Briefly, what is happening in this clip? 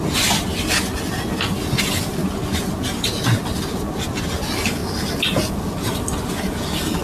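Eating mouth sounds on a close microphone: scattered short smacks and clicks from chewing and licking fingers, over a faint steady background hum. A few of the smacks are louder than the rest.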